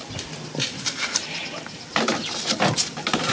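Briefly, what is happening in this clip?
Kitchen knife slicing through ripe tomatoes held in the hand, with the cut pieces dropping into a metal basin.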